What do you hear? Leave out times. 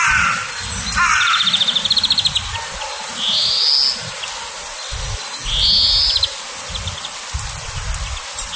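Forest songbirds singing.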